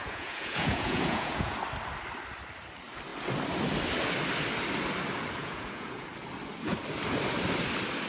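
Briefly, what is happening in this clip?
Small waves breaking and washing up a pebble beach.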